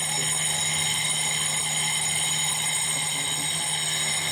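Electric fire alarm bell ringing steadily and without pause: the alarm set off by a tripped detector of a gas-type fire-extinguishing system.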